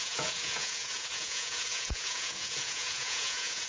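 Chopped red onions sizzling in hot oil in a stainless steel pot as they are stirred with a wooden spoon, with a few short knocks, the loudest about two seconds in.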